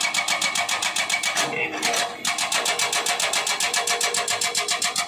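Excavator-mounted hydraulic breaker hammering rock in rapid, even blows, about ten a second, with a steady ringing tone over them. It runs for nearly two seconds, pauses, gives a short burst, then hammers steadily again and stops shortly before the end.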